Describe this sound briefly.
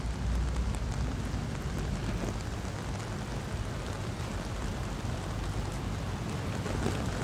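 Steady rain falling on trees and wet ground: an even hiss flecked with many small drop ticks.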